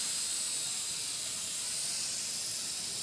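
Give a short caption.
Small RC quadcopter's motors and propellers whirring in flight: a loud, steady high-pitched whine and hiss whose pitch wavers a little now and then.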